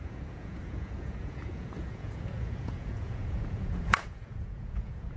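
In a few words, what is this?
softball bat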